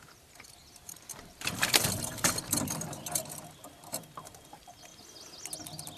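Hands handling fishing tackle in a boat: scattered clicks, knocks and rattles, with a louder stretch of scraping and rustling about one and a half seconds in.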